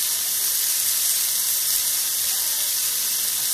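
Thin beef steaks sizzling in a hot ridged grill pan over a gas burner, a steady hiss as a second piece is laid in.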